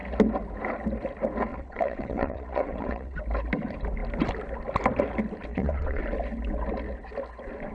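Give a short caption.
Water splashing and sloshing against a stand-up paddleboard as it is paddled, picked up close by a camera mounted on the board, with a continuous low rumble underneath.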